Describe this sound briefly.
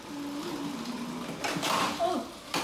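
Knocks and clatters of a plastic ride-on swing car on a tiled floor.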